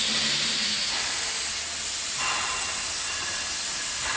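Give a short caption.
Sticker labeling machine running.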